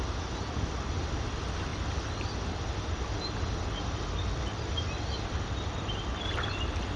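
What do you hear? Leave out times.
Small waves lapping gently on a sandy shore, over a steady low rumble, with faint scattered high chirps throughout.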